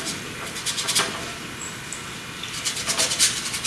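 Paintbrush scrubbing acrylic paint onto canvas: short scratchy strokes in small groups, about a second in and again from about three seconds in, while the dark shapes are blocked in.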